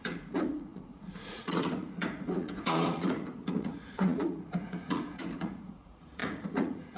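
A metal spanner is being worked on a nut in short turns. The spanner is lifted off and refitted for each stroke, giving repeated irregular clicks and clinks, about two or three a second.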